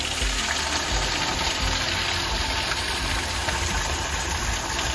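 Small woodland creek trickling over rocks, a steady even rushing hiss.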